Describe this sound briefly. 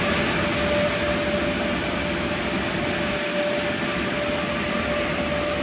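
Automatic car wash tunnel machinery running.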